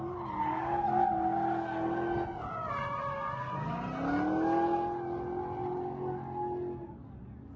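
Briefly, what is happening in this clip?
Drift car's engine revving hard up and down as it slides through a turn with its tyres squealing.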